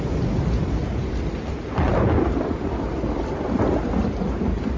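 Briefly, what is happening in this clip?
Strong stormy wind blowing with a steady low rumble.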